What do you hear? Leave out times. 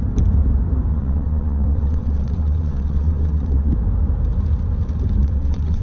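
Car driving on rain-wet city streets.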